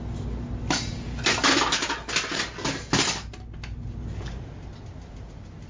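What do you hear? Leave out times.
Plastic one-handed bar clamp being released and handled.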